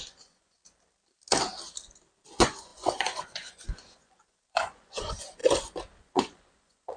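Cardboard shipping box being cut open and unpacked by hand: a box cutter slits the packing tape, then the flaps and a smaller inner box are handled, in a series of short crinkling, scraping bursts with gaps of silence between.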